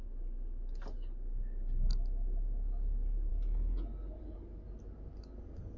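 Scattered, irregular small clicks and ticks over a low steady hum.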